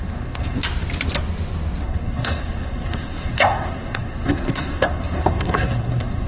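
Scattered, irregular clicks and knocks of hands handling a car's brake master cylinder and its plastic fluid reservoir, over a steady low hum.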